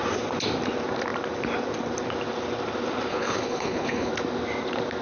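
Close mouth noises of a man tasting elbow-macaroni soup from a ladle: scattered small smacks and clicks of lips and tongue as he chews and judges the seasoning.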